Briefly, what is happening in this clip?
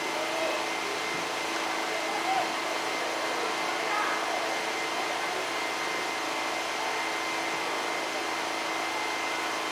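Indistinct voices in the background over a steady mechanical hum with a faint constant high whine.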